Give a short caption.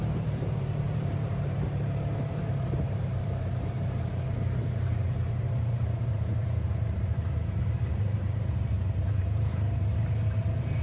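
Open off-road buggy's engine running steadily while driving, heard from on board, with an even rush of wind and tyre noise on a wet road.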